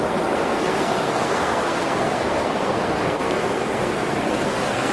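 Steady rushing, bubbling water noise from an aerated aquarium tank, with a few faint ticks near the end.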